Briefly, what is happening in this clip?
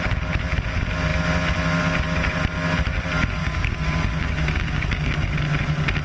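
Mercury 225 Sport XS outboard motor running steadily at speed, with hull, water and wind noise.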